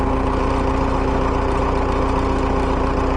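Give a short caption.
Perkins 4.236 four-cylinder diesel of a JCB 1400B backhoe running after a cold start. It idles steadily.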